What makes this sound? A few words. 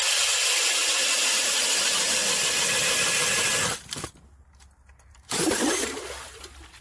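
ice auger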